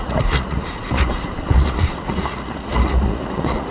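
Wind buffeting the camera microphone in an uneven low rumble over a steady hiss, with a few short knocks scattered through.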